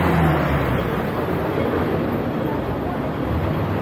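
City street traffic: a vehicle passing close by with a low engine hum that fades about half a second in, over steady road noise.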